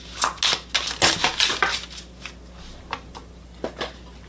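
A deck of oracle cards being shuffled and handled by hand. A quick run of crisp card flicks and rustles fills the first two seconds, loudest about a second in, then a few faint taps and rustles follow as cards are drawn.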